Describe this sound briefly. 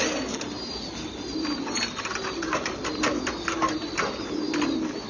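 French meat pigeons cooing throughout, with many short sharp clicks and taps scattered over it.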